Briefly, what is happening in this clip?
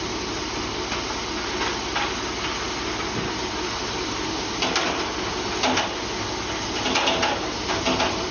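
Steady hiss of escaping steam from a standing BR Standard Class 4 4-6-0 steam locomotive.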